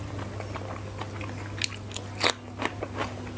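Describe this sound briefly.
Close-miked chewing of spicy fried flat rice noodles (kwetiau goreng).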